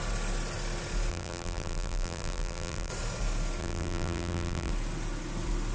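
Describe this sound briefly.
Truck engine idling, heard close up in the open engine bay.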